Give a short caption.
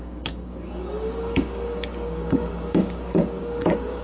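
Small wooden mallet knocking Play-Doh against a tabletop.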